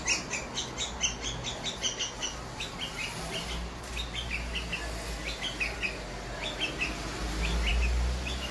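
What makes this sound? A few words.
bulbul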